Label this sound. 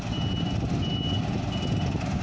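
road roller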